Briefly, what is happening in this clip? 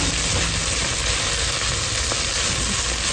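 Ground beef and dry Rice-A-Roni sizzling in a hot pot as the rice toasts, stirred with a silicone spatula: a steady frying hiss.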